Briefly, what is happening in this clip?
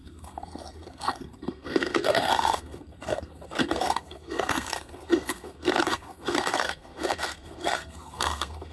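Close-miked biting and chewing of lumps of charcoal.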